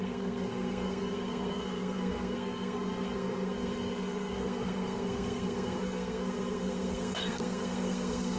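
Ankarsrum stand mixer running steadily with its dough hook kneading bread dough, a constant motor hum with a faint high whine. A brief knock about seven seconds in.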